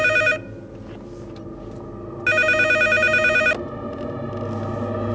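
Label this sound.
telephone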